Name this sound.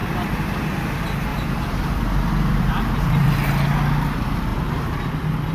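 car tailgate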